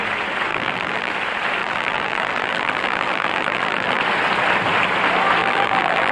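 Large audience applauding, growing slightly louder.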